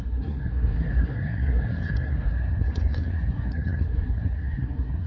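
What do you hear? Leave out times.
Tokaido Shinkansen train running at speed, heard inside the passenger car: a steady low rumble.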